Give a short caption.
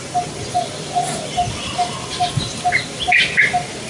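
Outdoor bird calls.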